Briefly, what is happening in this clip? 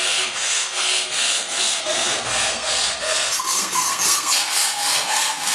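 Benchtop belt sander grinding a wooden axe handle, in several short stretches.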